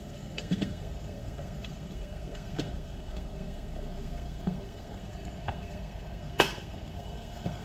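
Marinated lamb pieces being scraped with a wooden spatula off a plate into a steel pot of frying onions: a faint steady sizzle with scattered clicks and knocks of spatula and plate against the pot, one sharp knock near the end being the loudest.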